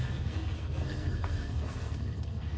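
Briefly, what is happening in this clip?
Steady low rumble of background noise on a small fishing boat on open water, with a few faint ticks.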